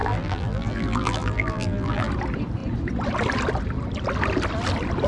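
Shallow seawater lapping and splashing close to the microphone in irregular small splashes, over a steady low rumble.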